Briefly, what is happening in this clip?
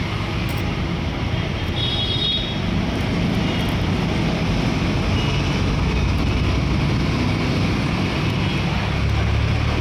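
Steady low rumble of background noise, with a few faint short scratches.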